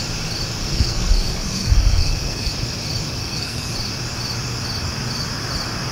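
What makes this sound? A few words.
insects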